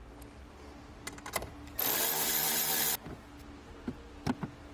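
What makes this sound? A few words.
electric ratchet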